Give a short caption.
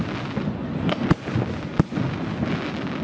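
Aerial firework shells bursting in a fireworks display.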